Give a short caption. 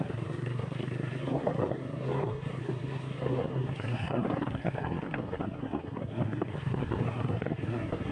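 Motorcycle engine running at a steady speed under irregular clatter.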